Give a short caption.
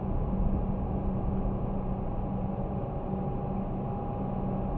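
Electric train standing at the station platform, giving a steady hum with two held tones over an uneven low rumble.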